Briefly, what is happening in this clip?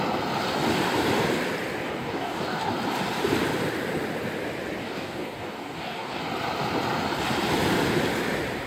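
Small Black Sea waves breaking and washing up on the shore.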